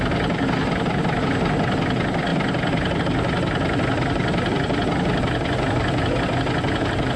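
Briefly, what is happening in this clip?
Shay geared steam locomotive running along the track, heard close up beside its machinery: a steady, rapid chuffing mixed with mechanical clatter.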